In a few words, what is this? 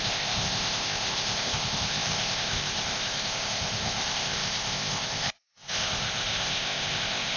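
river rapids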